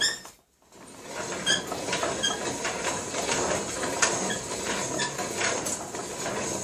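Wooden barrel reamer being hand-cranked through a steel rifle barrel: a steady rasping scrape of the cutter in the bore, with short high squeaks about once a second as it turns. A brief gap breaks it near the start.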